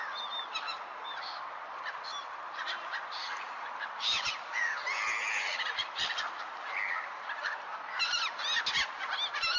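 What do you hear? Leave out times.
A flock of gulls calling, many short harsh cries overlapping at irregular intervals, over a steady background noise.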